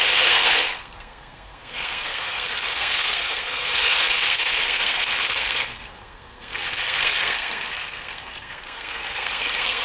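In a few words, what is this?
ocean drum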